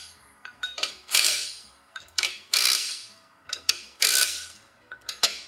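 Cordless impact driver hammering in five short bursts about a second and a half apart, running bolts down into a 6R80 transmission's torque converter adapter plate, with small clicks between the bursts.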